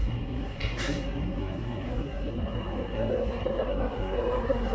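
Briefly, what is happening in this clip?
Madrid Metro 8400-series electric train running, heard from inside the car: a steady rumble of wheels on rail with a high steady whine.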